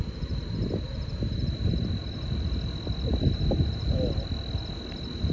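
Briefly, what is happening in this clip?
Night insects calling: a steady high-pitched trill.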